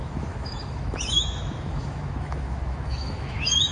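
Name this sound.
bird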